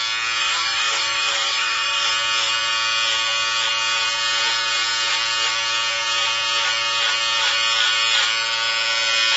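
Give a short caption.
Electric hair clippers buzzing steadily as they cut hair, the tone wavering slightly.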